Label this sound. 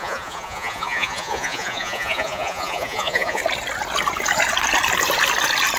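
trickling water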